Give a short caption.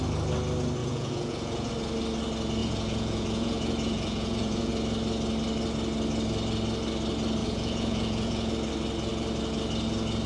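Boom truck engine running to drive its hydraulic crane while the boom is worked by remote, the engine note and pitch shifting a few times as the crane functions change.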